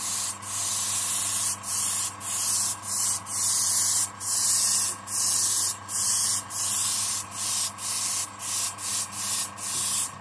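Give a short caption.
Airbrush spraying paint in short hissing bursts.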